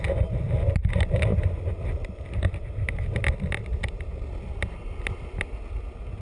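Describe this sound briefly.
Skateboard wheels rolling over rough asphalt: a steady low rumble, broken again and again by sharp clicks and knocks.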